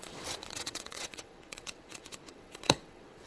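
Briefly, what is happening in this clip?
Paper and cardboard watch packaging handled by hand.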